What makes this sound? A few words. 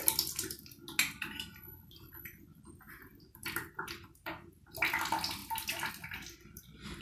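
water tap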